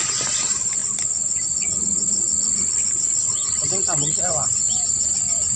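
Steady high-pitched insect chorus: a continuous shrill drone, with a faster pulsing insect call just beneath it.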